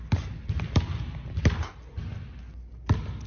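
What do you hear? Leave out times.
Basketball bouncing on a hardwood gym floor: about half a dozen sharp, irregularly spaced bounces that echo in the hall.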